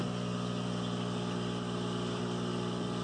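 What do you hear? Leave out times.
Steady electrical hum of running aquarium equipment, a low even drone.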